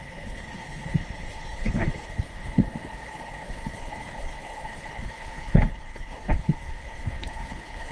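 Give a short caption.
Muffled underwater sound picked up by a diving camera: a steady low hum with a faint high whine running through it. Several dull knocks sound through it.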